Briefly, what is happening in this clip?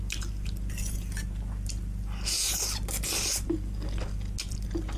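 Eating sounds.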